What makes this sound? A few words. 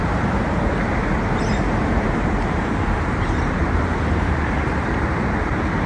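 traffic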